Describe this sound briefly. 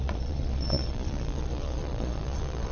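Old lorry's engine running steadily under load as it hauls a narrowboat out of the water.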